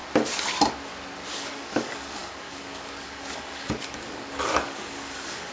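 Ribbon rustling as it is pulled off its spool and handled, with a few sharp taps and clicks from the rotary cutter and hands on the plastic cutting mat; the loudest click comes right at the start.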